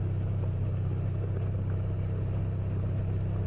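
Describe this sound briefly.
Honda VFR1200X's V4 engine running steadily at low revs on a gravel road, with tyre noise from the gravel.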